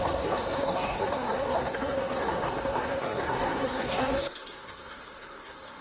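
Chicken curry simmering in a pot on a gas stove, bubbling with small scattered pops and a faint steady hum. About four and a half seconds in the sound drops sharply to a much quieter level.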